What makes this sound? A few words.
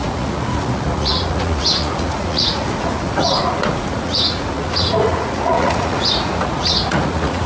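bird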